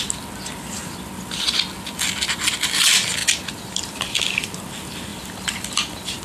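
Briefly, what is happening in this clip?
Close-up eating sounds of someone eating ice cream: scattered crunches and mouth clicks.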